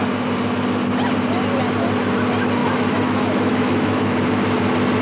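Steady drone of a harbour boat's engine with a regular pulsing beat, over a wash of water and wind noise.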